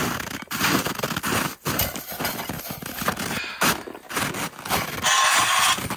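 Boots crunching in snow as someone walks up close, a step every half second or so, with gear knocking. About four and a half seconds in comes a longer rustle and scrape as a folding seat is set down and sat on.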